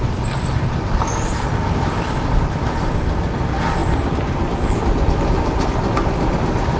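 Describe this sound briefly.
Steady low rumble of vehicle engines idling in a parking lot, with a few light knocks.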